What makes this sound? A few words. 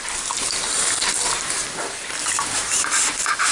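dog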